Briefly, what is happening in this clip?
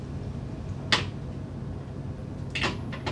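Metal slotted masses clicking against each other and their hanger as the 20 g and 50 g masses come off and the 100 g mass goes on.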